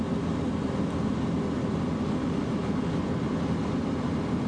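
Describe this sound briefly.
Scheibe SF 25 C Falke motor glider's piston engine and propeller running steadily, heard from inside the cockpit over rushing airflow.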